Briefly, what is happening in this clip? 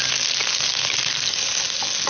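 Bell pepper and onion chunks sizzling in hot oil in a wok.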